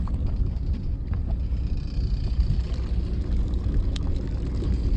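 Fishing boat's engine running steadily, a low hum, with a few light clicks from fishing tackle being handled.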